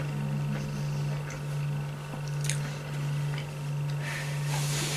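A steady low electrical hum, with a few faint short clicks and a brief rustle near the end.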